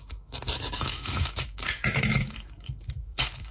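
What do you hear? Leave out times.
Plastic film wrap on a toy capsule ball being peeled and torn open by hand.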